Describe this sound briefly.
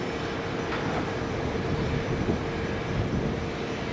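Bombardier Challenger 350's twin Honeywell HTF7350 turbofans running at taxi power: a steady high-pitched whine over a rushing hiss.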